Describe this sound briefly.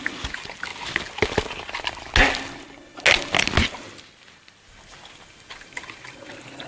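Stray puppies feeding close to the microphone.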